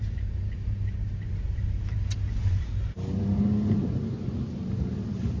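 Steady low rumble of a small Daihatsu car's engine and tyres heard from inside the cabin while driving. About three seconds in there is a sudden break, and then the same cabin rumble continues as the car rolls slowly through a car park.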